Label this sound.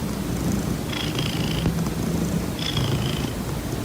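cat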